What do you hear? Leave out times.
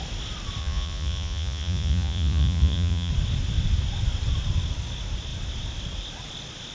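Steady, high-pitched insect chorus.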